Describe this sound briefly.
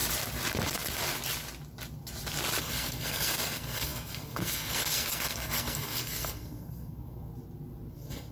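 An adult diaper's printed plastic backing crinkling and rustling as it is handled and unfolded, in bouts with short pauses.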